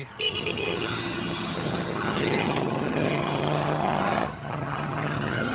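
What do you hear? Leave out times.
Modified cars accelerating away, their engines revving up and down in several separate runs, with a crowd of onlookers shouting over them.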